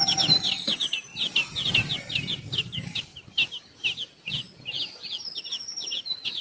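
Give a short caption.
Thrush nestlings begging for food.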